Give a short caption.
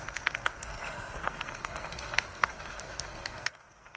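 Campfire of dry dead brush and sticks crackling.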